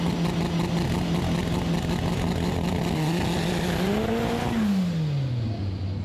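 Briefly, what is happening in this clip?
Volkswagen Gol drag car's engine idling.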